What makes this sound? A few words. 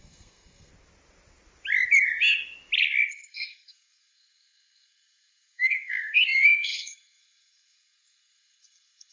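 songbird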